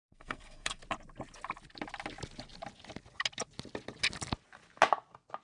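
Plastic project enclosure being handled and opened: a quiet, irregular run of small clicks, taps and scrapes as the lid comes off, with a few sharper clicks near the end.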